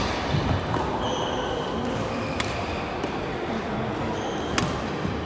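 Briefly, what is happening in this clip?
Badminton doubles play in a sports hall: sharp racket-on-shuttlecock hits and short shoe squeaks on the wooden court floor, echoing off the hall walls.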